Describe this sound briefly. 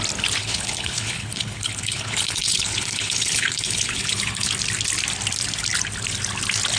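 Water from a handheld sink sprayer splashing over a man's head and trickling into the basin, with a hand rubbing through the wet hair.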